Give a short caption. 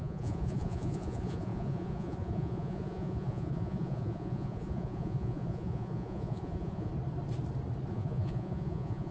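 Steady drone of engine and airflow noise inside an Airbus A330-300's passenger cabin, low and even.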